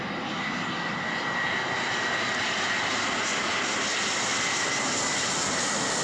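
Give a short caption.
Jet engines of a TAP Airbus A320-family airliner landing. A high whine falls slowly in pitch as the noise grows to its loudest around touchdown.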